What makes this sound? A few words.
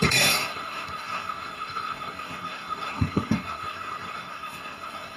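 handling noise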